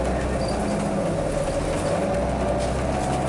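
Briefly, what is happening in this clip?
Inside a 2006 New Flyer D40i diesel city bus under way: a loud, low drone of engine and drivetrain.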